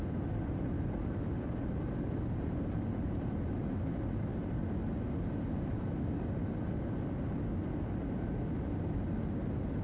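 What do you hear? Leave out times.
Steady cabin noise inside an Airbus A320neo on final approach, heard by the wing: a low rumble of airflow and its CFM LEAP-1A engines, with a faint steady whine.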